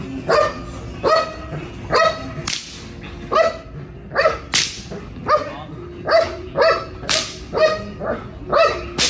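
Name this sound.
dog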